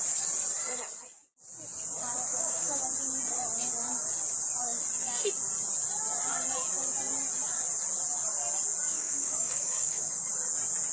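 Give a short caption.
A steady, high-pitched insect chorus drones without a break.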